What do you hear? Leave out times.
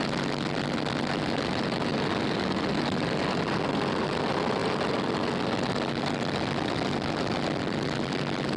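Small single-engine airplane in flight, heard from inside the cockpit: a steady piston-engine and propeller drone with rushing air over it.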